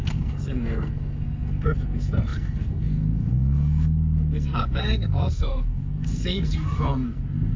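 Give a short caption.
Turbocharged BMW E30 with a swapped M52 inline-six, heard from inside the cabin on the move.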